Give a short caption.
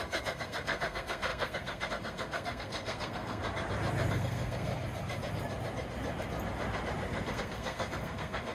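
Former Commonwealth Railways steam locomotive NM25 working hard as it passes at close range.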